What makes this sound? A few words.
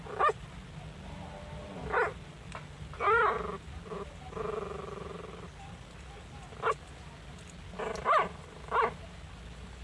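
puppy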